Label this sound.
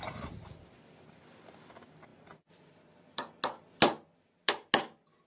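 rotary tool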